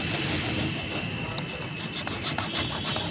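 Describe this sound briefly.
Orange HDPE plastic conduit pipe rubbing and scraping as it is handled over steel rebar mesh.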